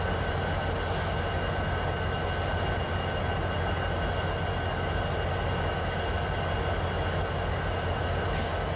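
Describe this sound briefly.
Diesel freight locomotives standing at idle.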